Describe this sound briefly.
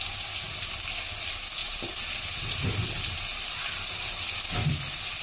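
Sliced onions and slit green chillies frying in hot sunflower oil, a steady sizzle with fine crackling.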